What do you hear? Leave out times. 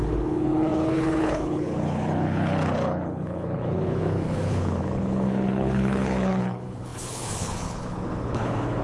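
A string of cars passing one after another at speed, their engine notes climbing and falling as each goes by, with a rush of tyre and wind noise at each pass.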